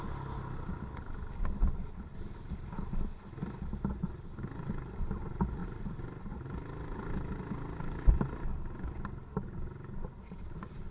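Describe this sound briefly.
Dirt bike engine ridden on a motocross track, heard from on board, its pitch rising and falling with the throttle, with several sharp thumps along the way.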